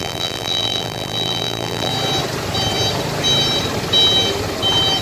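Truck's reversing alarm beeping repeatedly, about three short high beeps every two seconds, over the low, steady hum of the truck's engine.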